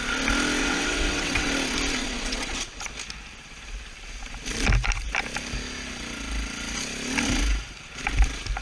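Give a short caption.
Husaberg 450FE enduro bike's single-cylinder four-stroke engine revving up and down on a rough trail.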